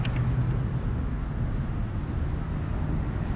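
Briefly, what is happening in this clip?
City street ambience: steady road traffic running, swelling now and then as vehicles pass.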